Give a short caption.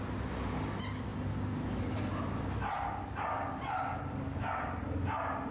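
A dog barking: a few single barks early on.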